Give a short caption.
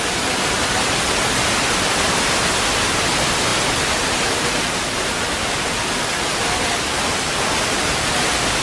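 Loud, steady hiss like static, with faint brief tones surfacing now and then.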